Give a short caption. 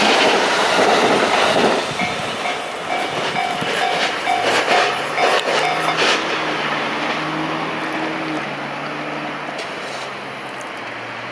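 A JR Kyushu 813 series + 811 series electric train of seven cars passing at speed.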